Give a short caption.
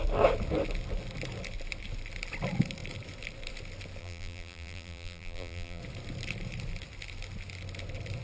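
Underwater sound through a camera housing: a low rumble of moving water with scattered small clicks and crackles.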